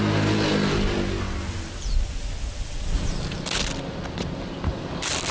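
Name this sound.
dropped flower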